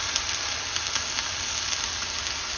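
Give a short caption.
Bacon strips sizzling steadily as they fry in a hot pan, with a steady low hum underneath.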